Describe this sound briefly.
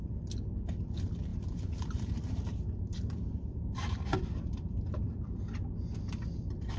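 A person chewing crunchy crackers close to the microphone, many short crisp crunches through the whole stretch.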